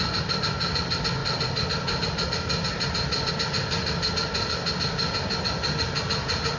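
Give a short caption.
Miniature steam locomotive in the distance: a faint, regular pulsing.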